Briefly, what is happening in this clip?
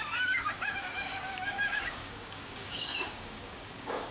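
Yellow-tailed black-cockatoo calls.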